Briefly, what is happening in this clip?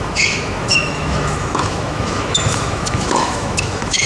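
Tennis ball hit by a racket and bouncing on a hard court: a few sharp pops.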